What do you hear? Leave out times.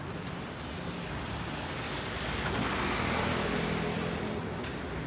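Road traffic on a city street.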